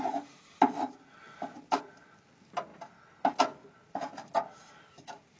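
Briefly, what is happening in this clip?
A wooden paint stick scraping and smearing thick seam sealer into the seams and a small hole of a car's steel trunk floor, in short, irregular strokes.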